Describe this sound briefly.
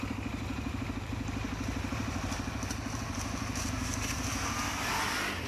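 ATV engine running while riding.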